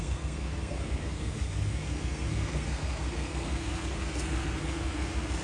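Shallow creek running over rocky riffles, a steady rushing of water, under a low rumble and a faint steady hum.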